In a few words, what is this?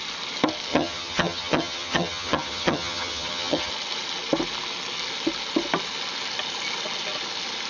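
knocking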